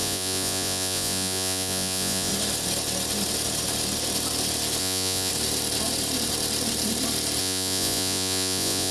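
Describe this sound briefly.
Old Mamod toy steam traction engine running steadily under steam, belt-driving a Meccano threshing machine: a steady mechanical whir of spinning pulleys and gearing with light rattling and a high hiss.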